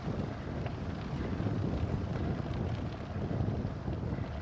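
Strong wind rushing over a Samsung Gear 360 camera's microphone on a bicycle descending fast, with the tyres rolling on loose gravel underneath.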